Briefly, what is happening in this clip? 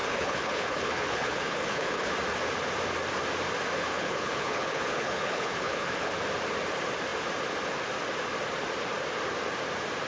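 Steady rushing noise with a faint hum in it, slowly getting a little quieter, with no bat or ball strikes.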